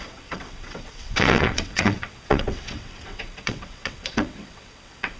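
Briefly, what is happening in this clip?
Hand tools knocking and clattering on a wooden board.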